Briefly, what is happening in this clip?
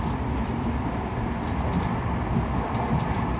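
Tokyo Metro 10000 series train running, heard inside the passenger car: the Mitsubishi IGBT-VVVF inverter and traction motors give a steady whine that rises slowly in pitch as the train gathers speed.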